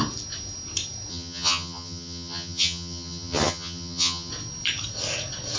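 A person chewing a mouthful of rice and curry close to the microphone. Wet mouth clicks and lip smacks come irregularly, about one or two a second.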